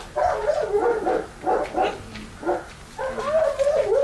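A dog whining and yipping: short repeated cries, then a longer wavering whine about three seconds in.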